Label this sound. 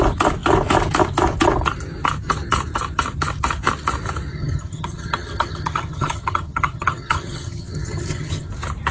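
paint stirring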